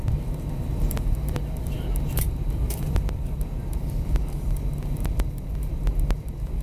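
Cabin noise inside an Airbus A320 taxiing after landing: a steady low rumble of the aircraft rolling with its CFM56 engines at idle, broken by scattered small clicks and knocks.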